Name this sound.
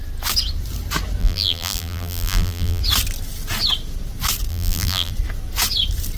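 knocking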